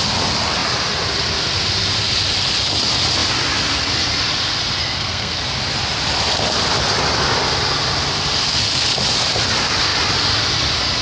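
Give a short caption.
Busy city traffic on a wet, slushy road.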